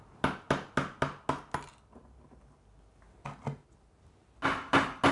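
A hard baked salt crust on a whole fish being struck and cracked open with a metal spoon. Sharp knocks come about four a second for two seconds, then two more after a pause, then another quick run near the end.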